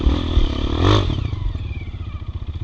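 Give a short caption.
Single-cylinder trail motorcycle engine revving hard in repeated rising and falling sweeps.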